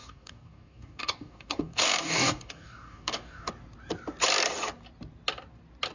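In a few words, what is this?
impact driver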